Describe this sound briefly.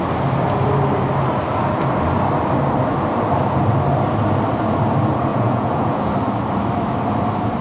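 Steady low rumble of an MRT train moving out of an underground station behind the platform screen doors, mixed with the station's constant machinery hum.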